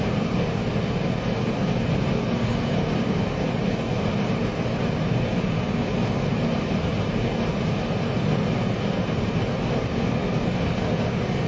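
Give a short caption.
Steady low background rumble with no distinct events, the room's own noise during a pause in speech.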